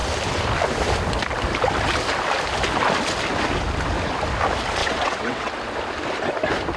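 Rustling and swishing of tall grass and footsteps as a person climbs out of an inflatable boat and walks through the grass on the bank, with irregular crackling brushes throughout and wind rumbling on the microphone.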